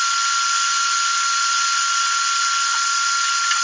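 Steady high-pitched whine over an even hiss from the Prusa MK4 3D printer while its firmware flashes, sped up in a timelapse.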